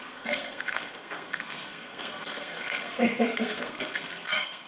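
A spoon stirring fried beef pieces and spices on a plate: scattered clicks and scrapes of the spoon against the plate, the sharpest a click near the end.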